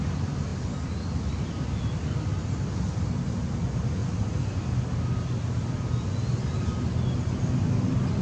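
Steady low rumble with a hiss over it, outdoor background noise with no distinct events.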